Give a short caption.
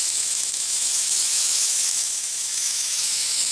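N-gauge model train running round an oval of track.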